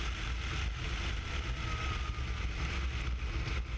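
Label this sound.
drag car engine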